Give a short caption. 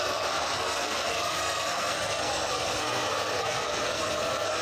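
Handheld electric hair dryer running steadily, a constant rushing whir with a faint hum in it.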